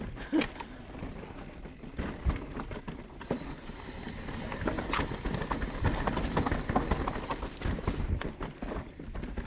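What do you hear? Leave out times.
Mountain e-bike ridden down a rough dirt trail: steady tyre noise over the ground, broken by frequent sharp knocks and rattles from the bike over bumps.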